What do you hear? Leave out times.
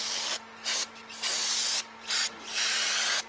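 Aerosol can of brake parts cleaner spraying.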